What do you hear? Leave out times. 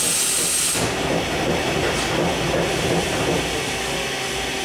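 KIWA KNH-426X horizontal machining center going into a tool change: a steady machine hum.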